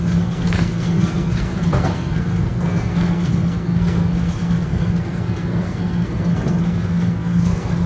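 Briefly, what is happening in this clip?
Subway train running between stations, heard from inside the car: a steady hum over wheel and track rumble.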